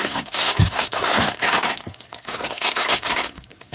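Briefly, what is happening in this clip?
Plastic packets of dried pasta crinkling and rustling as they are handled and packed into a cardboard box, in a run of bursts broken by short pauses.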